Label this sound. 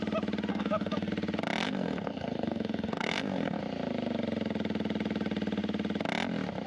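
motorcycle exhaust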